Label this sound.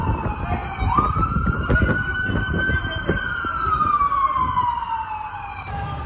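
siren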